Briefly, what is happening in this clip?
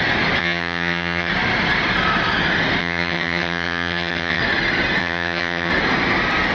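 High Speed Train (InterCity 125) diesel power cars working hard, a steady, loud engine noise.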